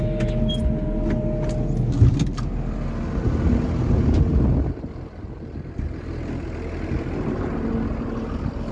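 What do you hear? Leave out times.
Oliver 1655 tractor engine running steadily while it drives the grain auger, with the sound shifting as the microphone moves around the machine. A few sharp knocks come through.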